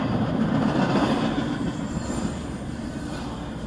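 Double-stack intermodal freight train rolling past: the steady noise of its wheels on the rails, loudest in the first couple of seconds, heard from inside a car.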